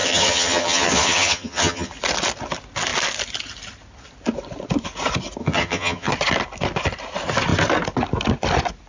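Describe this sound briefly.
Plastic wrapping being torn and crinkled by hand as a sealed trading-card box is opened and its wrapped packs are handled: irregular crackling and ripping in stretches, with a few short pauses.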